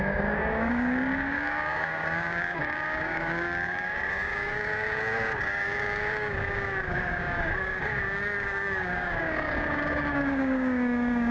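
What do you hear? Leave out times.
Racing superbike engine heard from a camera mounted on the bike, running hard at high revs. Its pitch rises and falls repeatedly as the rider works the throttle through the corners.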